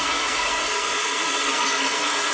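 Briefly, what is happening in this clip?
Gas blowtorch flame burning with a steady hiss.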